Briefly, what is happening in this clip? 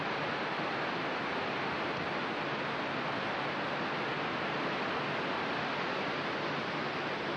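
Steady rushing noise inside a moving car's cabin: road and engine noise.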